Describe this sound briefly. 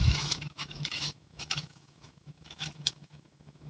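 Dry branches, twigs and leaves rustling and crackling as a branch is pulled and broken off a tree for firewood.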